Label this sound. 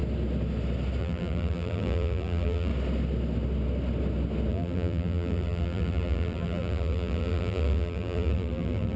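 engine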